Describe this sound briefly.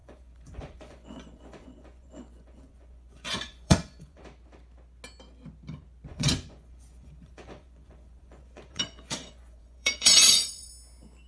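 Steel tire irons clinking and clanking on a concrete floor and against the steel base of a gun safe as its edge is pried up, in scattered sharp knocks.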